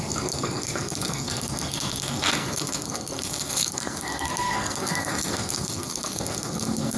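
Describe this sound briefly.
Bonfire of sticks and dry leaves crackling and popping steadily.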